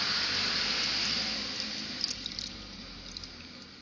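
Water running steadily into a fish pond, a continuous rush with a low hum underneath, growing quieter over the last two seconds.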